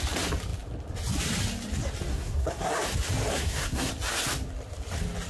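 Rubbing and scraping of cardboard packaging being handled, in several separate strokes with the loudest about two and a half seconds in.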